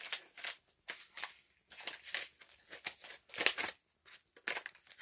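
Foil pouch of isotonic drink powder crinkling in an irregular run of crackles as it is handled and opened.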